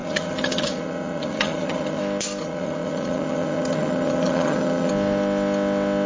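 A steady hum made of several tones at once, slowly growing louder, with a few light clicks and one sharper click about two and a half seconds in.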